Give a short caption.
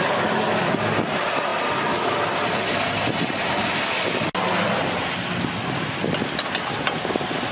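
Steady hiss of traffic driving past on a wet road.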